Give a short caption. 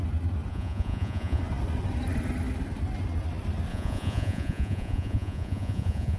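Steady low engine hum from a vehicle in street traffic.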